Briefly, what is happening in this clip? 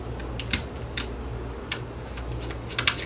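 Scattered light clicks and taps as fingers handle the radio-controlled clock's plastic housing and circuit board, over a steady low hum.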